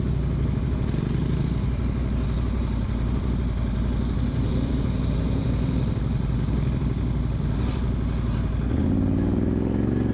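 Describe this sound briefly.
Can-Am Outlander XMR 1000 ATV's V-twin engine, fitted with a Big Gun exhaust, running under load through mud.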